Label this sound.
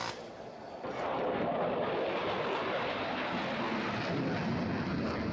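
rotary cannon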